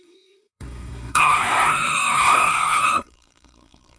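Tyres screeching: a sudden burst of noise a little under a second in, then a loud wavering screech for about two seconds that cuts off abruptly, leaving a faint low hum.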